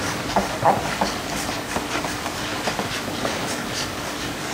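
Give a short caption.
Gordon setter puppies suckling from their mother: faint, steady wet smacking and small clicks.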